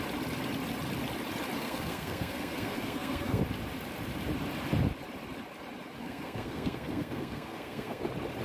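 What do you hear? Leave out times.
Heavy rain pouring steadily in strong wind, a dense even hiss.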